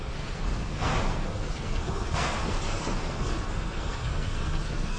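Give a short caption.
Narrow-gauge train moving behind a 1928 Lima Shay geared steam locomotive: a steady low rumble of the running gear with scattered clicks of the wheels on the rails.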